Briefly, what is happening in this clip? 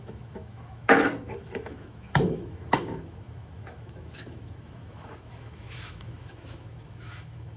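A square metal tin being picked up and handled on a wooden table among plastic cups.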